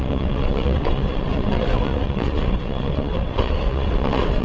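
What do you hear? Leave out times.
Passenger train coaches rolling into a station, heard from on board.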